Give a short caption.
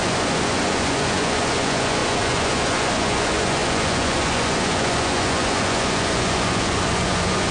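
NHL arena goal horn sounding loud and unbroken, its steady tone over a dense wash of noise.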